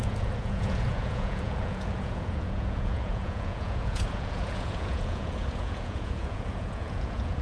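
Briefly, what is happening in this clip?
Outdoor waterfront ambience.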